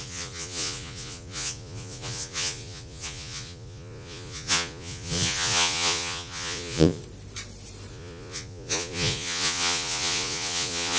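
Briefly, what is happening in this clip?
Thin clear plastic packaging crinkling on and off as it is handled: a cellophane wrapper around a cleaning cloth and a plastic bag around a monocular, with a few short knocks in between.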